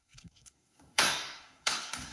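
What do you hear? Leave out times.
Handling noise from working on a ceiling lamp fitting: scattered small clicks and knocks.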